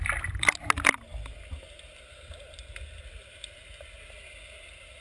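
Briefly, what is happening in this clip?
Action camera being handled and dipped into marina water.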